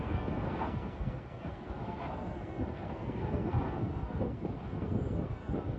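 Distant jet engines of a Boeing 737 airliner on approach with its landing gear down, heard as a rumble under wind gusting on the microphone.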